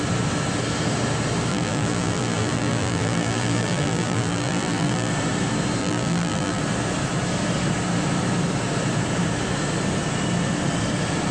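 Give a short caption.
Steady, loud running noise of an industrial biomass hot-water boiler plant's machinery, a broad rushing sound with a few faint steady hum tones.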